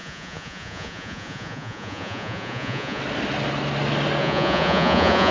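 A car approaching, its engine hum and road noise growing steadily louder as it nears.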